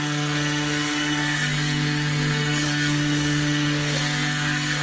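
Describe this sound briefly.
Mini CNC 2535 router milling wood.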